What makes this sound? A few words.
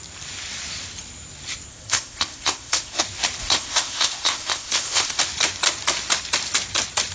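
blade chopping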